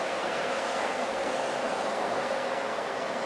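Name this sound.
surf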